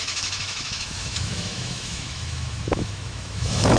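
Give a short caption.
Dodge Challenger's engine running at the drag-strip start line.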